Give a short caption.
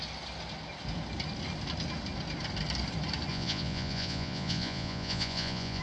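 Steady low engine drone across the harbour water, with faint crackling over it.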